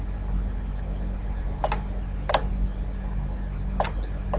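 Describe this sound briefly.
Sharp, irregular clicks of a computer mouse and keyboard, about ten in all, some in quick pairs and threes, over a faint steady low hum.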